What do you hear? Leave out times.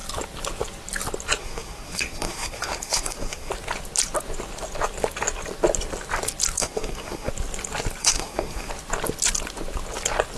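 Close-miked eating sounds: a person slurping and chewing thick, chewy Chinese glass noodles in spicy mala sauce, with many wet mouth clicks and smacks.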